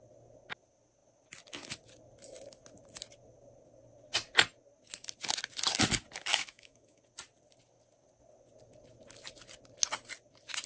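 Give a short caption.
Plastic piping bag of glossy slime crinkling and crackling as it is squeezed and handled, with the slime squishing. The sound comes in three spells of crackles.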